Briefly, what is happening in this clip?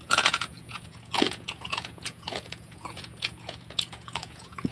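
Close-up eating of crab: shell cracking and crunching between the teeth and fingers, with chewing and frequent sharp cracks.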